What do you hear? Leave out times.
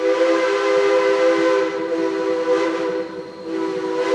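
Steam locomotive's chime whistle sounding a chord of several notes in repeated blasts: a long blast, a short one, another long one and a short one.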